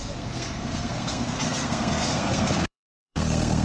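A motor vehicle engine running steadily with a noisy rumble, growing slightly louder over the first few seconds. About three seconds in, it cuts to total silence for half a second, then resumes.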